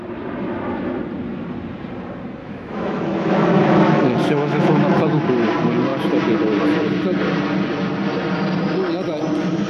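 Airplane flying low overhead: its engine noise swells sharply about three seconds in and stays loud, the pitch sinking slowly as it passes, with a faint rising whine near the end.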